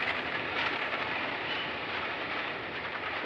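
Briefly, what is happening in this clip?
Steam train running.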